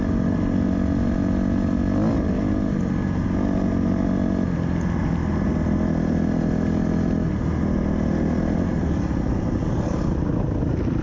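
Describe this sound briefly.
2020 Honda CRF250R dirt bike's single-cylinder four-stroke engine running under way as the bike is ridden. The engine note swings up and down with the throttle a few times.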